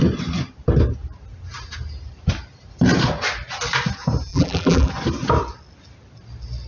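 A plastic bucket and a short PVC pipe handled on a wooden workbench: a series of knocks and thumps with some scraping as the bucket is turned and the pipe set against its side.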